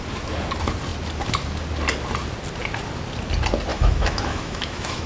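A dog chewing raw food, faint irregular clicks of teeth and crunching a second or so apart, with a few close together near the middle, over a low steady hum.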